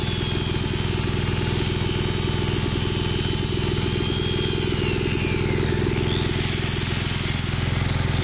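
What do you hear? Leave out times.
Makita G 3500R generator's four-stroke engine running unevenly, which the owner believes needs a carburettor adjustment.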